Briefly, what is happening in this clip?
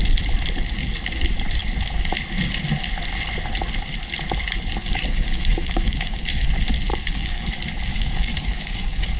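Underwater ambience: a low, uneven rumble of moving water with many faint scattered clicks and crackles throughout.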